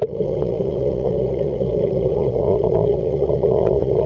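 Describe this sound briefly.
Saltwater reef aquarium's pumps and filtration running: a steady hum with a rush of moving water, unchanging throughout, with a few faint clicks.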